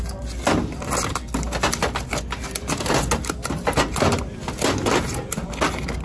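Irregular sharp clicks and light rustling from snack packets and the wire spiral coils of a snack vending machine being handled during restocking.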